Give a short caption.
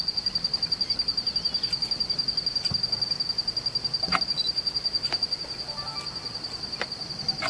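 A cricket calling steadily: a continuous high-pitched trill of rapid, even pulses.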